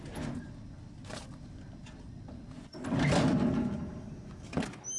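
A school hallway door is handled: sharp knocks or clunks about a second in and again near the end, and a loud rush of noise about a second long from around three seconds in. Short high chirps come just at the end.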